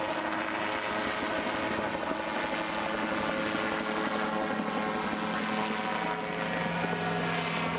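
An autogyro in flight: its engine and propeller give a steady drone made of several even tones, growing slightly louder near the end as it comes closer.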